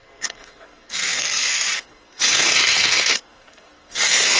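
Toy car's mechanism ratcheting in three bursts of about a second each, a rapid run of small clicks.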